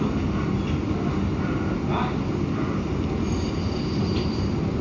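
A Bombardier R142 subway car in motion, heard from inside the car: the wheels and running gear give a steady rumble. About three and a half seconds in, a faint high wheel squeal joins it.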